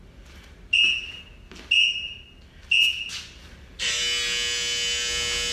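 Workout interval timer beeping: three short high countdown beeps a second apart, then one long buzzer tone of about two seconds marking the switch to the next Tabata interval.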